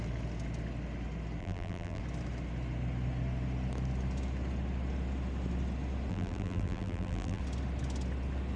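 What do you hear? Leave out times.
Engine hum and road noise from inside a slowly moving car.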